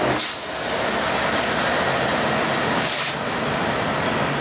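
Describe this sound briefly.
Class 66 diesel-electric freight locomotive running close by at the head of an intermodal container train, with its wagons' wheels rattling and squealing on the rails.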